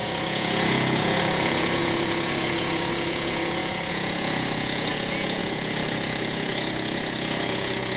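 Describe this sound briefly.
Motorcycle engine running steadily, belt-driving a piston air compressor that pumps air into its tank.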